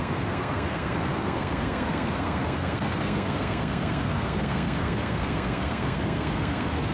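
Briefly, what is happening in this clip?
Waterfall pouring steadily, heard up close from within its pool: a dense, even rush of falling water with no let-up.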